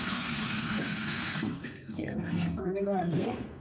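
Kitchen tap running into a plastic measuring jug in a stainless steel sink, a steady rush of water that stops suddenly when the tap is shut off about one and a half seconds in.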